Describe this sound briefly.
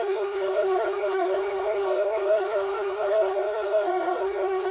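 Steam locomotive whistle blowing one very long, continuous blast of several tones.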